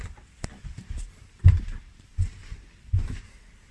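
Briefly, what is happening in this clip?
Footsteps moving through the house and up to the next floor: a string of irregular low thuds.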